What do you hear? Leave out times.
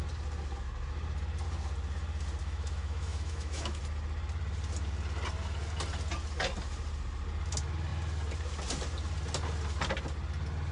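Polaris Ranger XP 1000 side-by-side's twin-cylinder engine running steadily as it drives slowly through brush, heard from inside the cab, with scattered knocks and rattles.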